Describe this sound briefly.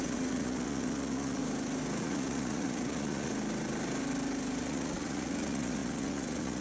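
Homemade karakat all-terrain vehicle's small engine running steadily and loudly at an even pitch.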